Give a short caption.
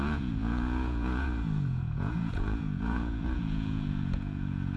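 Yamaha YZ250F four-stroke single-cylinder motocross engine heard from on board, revving up and dropping back over and over as the rider opens and closes the throttle and shifts through the gears around the track.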